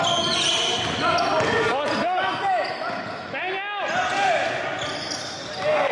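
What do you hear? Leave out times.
Basketball being played on a hardwood gym court: the ball dribbling, sneakers squeaking a few times, and players calling out, all echoing in the large hall.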